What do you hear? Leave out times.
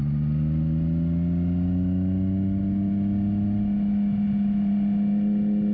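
Yamaha MT-09 three-cylinder engine running through an Akrapovic exhaust with the dB killer removed, ridden at low speed.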